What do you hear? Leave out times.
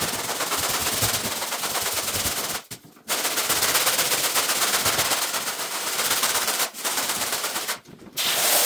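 Sped-up rug-cleaning work on a heavily soiled carpet.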